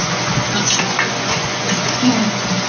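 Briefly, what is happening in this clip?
A few light clicks and clinks of cookie halves and a knife against a stainless steel bowl as chocolate sandwich cookies are twisted apart, over a steady low hum.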